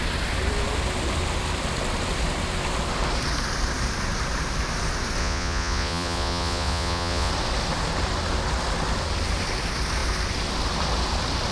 Nahe der Domkirche. Die Kaskade eines Brunnens auf drei Ebenen. Im Hintergrund die Geräusche eines Kindes das Verstecken mit seinem, Vater spielt.
A cascade of a 3 level fountain close to the church. In the distance a child playing hide and seek with his father. Recorded on a slight windy day in the early afternoon.
Projekt - Stadtklang//: Hörorte - topographic field recordings and social ambiences
Essen, Germany